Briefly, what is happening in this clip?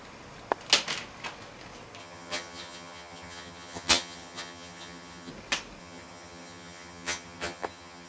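About a dozen sharp clicks and knocks at irregular intervals over a low hiss.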